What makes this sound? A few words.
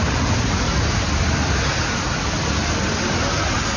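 street ambience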